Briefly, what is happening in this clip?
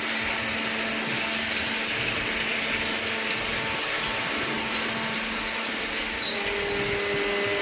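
Waste paper baling machinery running steadily: a constant mechanical drone with a low hum.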